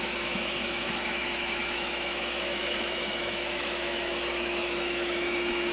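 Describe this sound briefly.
Lydsto W2 robot vacuum running.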